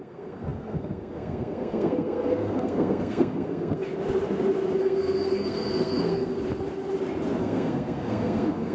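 Bernina Railway train running, heard from on board: a steady rumble of wheels on the rails, with a high wheel squeal that comes in about one and a half seconds in and holds through the middle before fading near the end.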